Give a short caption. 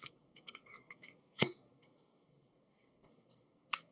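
A deck of oracle cards being shuffled by hand.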